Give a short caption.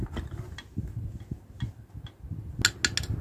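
Small plastic toy furniture pieces clicking and clattering as they are picked up and set down on a cardboard playset, over soft handling noise.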